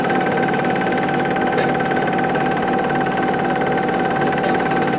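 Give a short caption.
Super 8 film projector running: a steady mechanical whirr with a constant hum, going evenly without a break.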